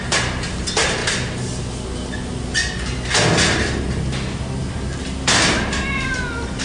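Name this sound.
ladder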